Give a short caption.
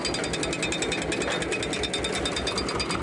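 Ursus C-330 tractor's two-cylinder diesel running steadily close up, a rapid even chugging, while it drives a drum mower cutting grass.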